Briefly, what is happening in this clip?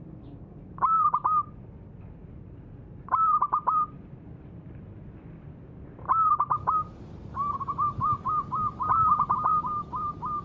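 Zebra dove (perkutut) cooing.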